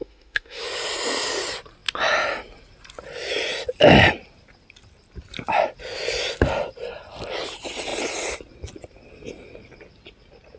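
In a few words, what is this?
chewing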